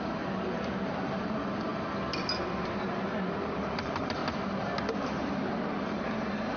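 Utensils clinking against a stainless steel mixing bowl while rice salad is stirred: a couple of clinks about two seconds in and a quick run of several around four seconds in, over a steady background hum.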